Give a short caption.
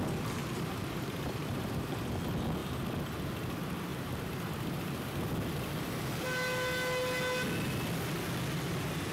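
Honda Win motorcycle riding in busy street traffic among other motorbikes, with steady loud engine and road noise.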